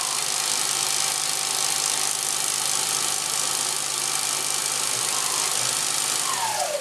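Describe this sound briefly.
Small CNC lathe spindle motor running steadily at speed with a constant whine.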